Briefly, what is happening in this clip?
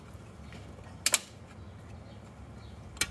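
Several sharp plastic clicks and snaps from brittle dashboard trim and its retaining clips being worked loose.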